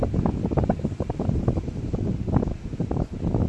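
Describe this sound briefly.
Wind buffeting the camera microphone.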